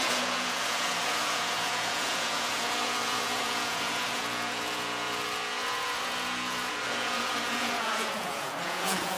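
Race car's engine held at high, fairly steady revs through a tyre-smoking burnout, with the noise of spinning tyres under it.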